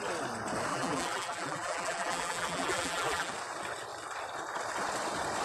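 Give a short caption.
Water splashing and churning loudly as a mass of milkfish thrashes inside a seine net being drawn in by waders, with voices faintly in the background.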